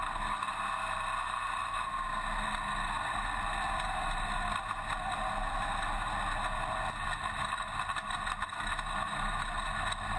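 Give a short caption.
Winged dirt modified race car's engine heard loud from inside its cockpit, running hard at racing speed.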